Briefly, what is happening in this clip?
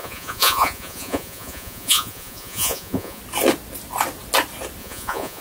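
Close-miked mouth sounds of someone chewing cubes of peeled persimmon: soft irregular crunches and wet clicks.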